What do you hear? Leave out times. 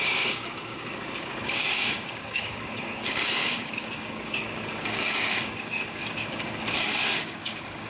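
Lifting gear of an old tow truck being worked by hand.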